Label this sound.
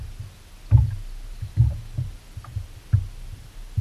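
water lapping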